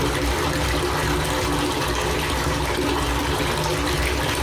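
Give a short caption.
Water running steadily from a bathtub tap, an even rushing with a faint steady hum under it.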